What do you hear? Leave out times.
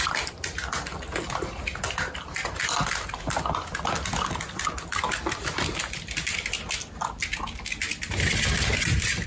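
Flat-coated retriever puppy eating dry kibble from a metal-lined bowl: irregular crunching and small clicks and rattles of kibble against the bowl, with no steady rhythm.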